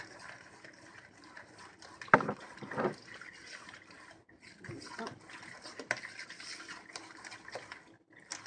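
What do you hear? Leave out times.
Spatula beating eggs and sugar by hand in a mixing bowl: continuous wet sloshing and scraping of the liquid batter.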